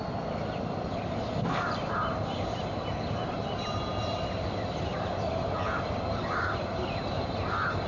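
EMD WDP4D two-stroke diesel locomotive approaching slowly, a steady low engine rumble growing slightly louder. A sharp knock sounds about one and a half seconds in, and a few short bird calls sound over it.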